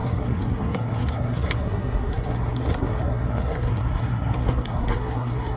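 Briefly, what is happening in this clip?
Pickup truck door opening with a sharp click, over a steady low rumble.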